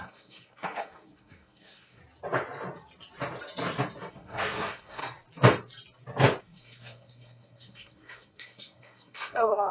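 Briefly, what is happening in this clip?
Kitchen work at a counter: scattered sharp knocks and clinks of eggs being cracked against a bowl and things set down.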